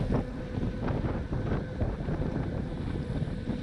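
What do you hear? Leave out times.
Wind rushing over the microphone of a camera carried on a moving bicycle, with tyre rumble on the paved trail. A thin steady whine runs through it, and a few short knocks come from bumps in the path.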